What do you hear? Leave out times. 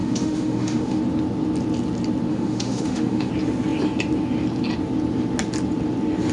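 Close-up eating sounds: chewing and biting into a soft flour-tortilla falafel taco with tzatziki, with many short wet clicks and smacks. A steady low hum runs underneath.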